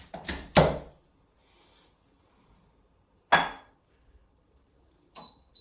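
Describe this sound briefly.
Smoked chicken leg being pulled apart by hand: soft wet squelching as the skin and meat are torn.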